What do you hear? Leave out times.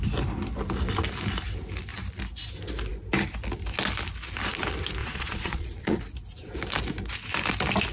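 Pink-dyed gym chalk crumbling and crunching in bare hands, with frequent sharp snaps as blocks break apart and crumbs fall into loose powder.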